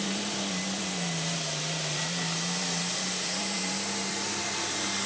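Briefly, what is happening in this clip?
Turbocharged Farmall 1206 diesel pull tractor running hard under load as it drags the sled, its pitch wavering.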